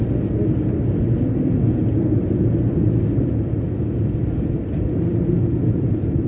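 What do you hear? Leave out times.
Steady road and tyre noise of a moving car, heard from inside the cabin: a constant low rumble.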